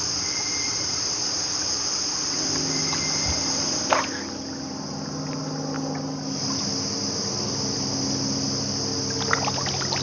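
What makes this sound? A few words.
insects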